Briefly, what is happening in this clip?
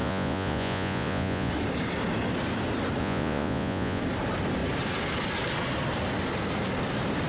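Double-stack intermodal container train rolling past close by: a loud, steady rumble and clatter of steel wheels on the rails.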